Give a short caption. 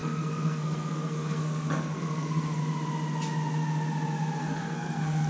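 A siren wailing slowly.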